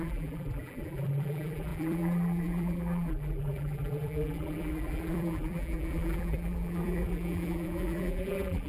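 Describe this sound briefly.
Honda S2000's four-cylinder engine heard from inside the cabin as the car pulls away and gathers speed. Its pitch climbs and drops back several times, settles into a steady drone mid-way.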